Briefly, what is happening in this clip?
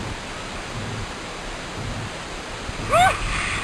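Steady rushing hiss.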